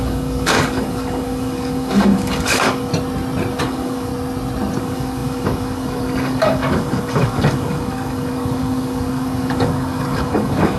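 Scattered knocks and clunks of a person climbing into a light aircraft's cockpit, over a steady low hum; the engine is not running.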